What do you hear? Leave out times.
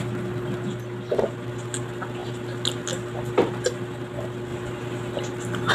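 Small close-miked mouth and handling clicks over a steady low hum.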